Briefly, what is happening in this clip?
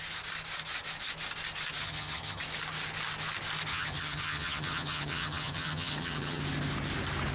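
Abrasive sanding sponge scrubbed rapidly back and forth over a bare steel keyboard backplate lying on concrete, scouring off residue after electrolytic rust removal.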